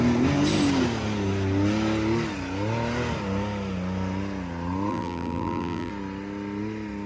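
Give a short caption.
Can-Am Maverick X3 side-by-side's turbocharged three-cylinder engine revving up and down over and over as the machine crawls up a rock ledge, the throttle worked in short pulses.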